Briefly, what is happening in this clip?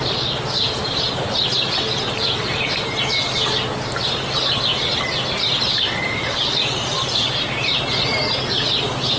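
Outdoor natural ambience: a dense, continuous high-pitched chirring chorus, with a few short, faint bird chirps scattered through it.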